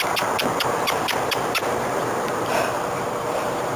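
Quick, even run of crunching footsteps on playground mulch, about five a second for nearly two seconds, then they stop.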